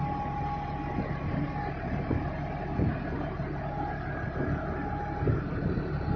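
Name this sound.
tractor engine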